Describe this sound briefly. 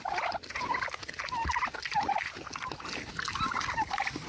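Farm animals calling in short, repeated bursts as they feed on broken-open pumpkin, with scattered clicks and knocks.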